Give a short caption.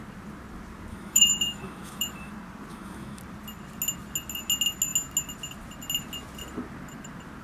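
Small metal bell jingling in short, irregular tinkles, ringing at the same few high pitches, in clusters with pauses between, over a steady low hiss.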